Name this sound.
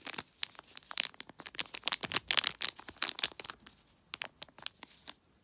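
plastic wrapper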